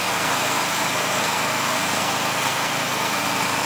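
Alfa Romeo GTV cruising at a steady speed, heard from inside the cabin: an even engine drone under steady road and wind noise.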